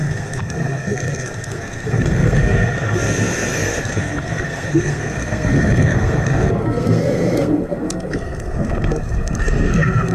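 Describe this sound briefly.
Scuba breathing through a regulator, heard underwater.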